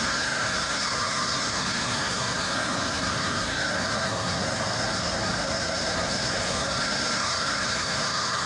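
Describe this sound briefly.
Bob-Cat ZT219 zero-turn mower's engine running steadily while the mower is driven about on gravel, with a higher whine above the engine note that wavers up and down in pitch.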